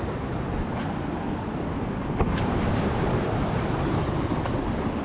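Steady rush of a fast-flowing stream, with a few faint clicks; the sound cuts out for a moment near the end.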